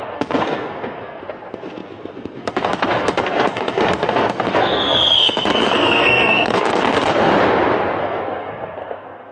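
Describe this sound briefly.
Fireworks display: dense crackling and banging of bursting shells, coming in three loud waves that ease off in between.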